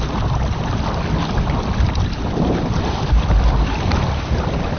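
Wind buffeting the microphone over choppy water, with the splashes of sea-kayak paddle strokes and water slapping against the hull.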